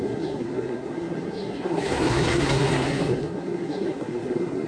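Industrial straight-stitch sewing machine with its motor humming steadily, then stitching in one burst about two seconds in, its whine rising and then falling as it speeds up and slows down, while it sews a binding strip onto a cotton dish towel.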